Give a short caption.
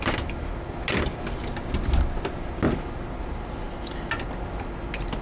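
Scattered clicks and knocks of a laptop power cord and AC adapter being handled and plugged together.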